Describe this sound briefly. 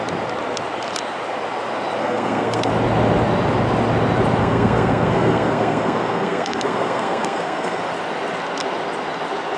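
Meitetsu 3300-series electric train standing at a station platform with its equipment running.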